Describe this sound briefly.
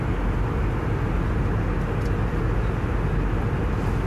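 Steady roar of jet airliner cabin noise in flight, engines and airflow heard from inside the Airbus cabin, unchanging throughout, with a few faint ticks.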